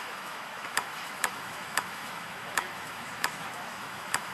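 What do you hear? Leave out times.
A basketball being dribbled on an asphalt court: about eight sharp bounces at an uneven pace, over a steady background hiss.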